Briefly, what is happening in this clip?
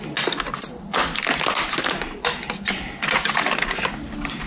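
Plastic blister packaging crinkling and crackling as it is slit open with a utility knife and pulled apart, in irregular rustles and snaps.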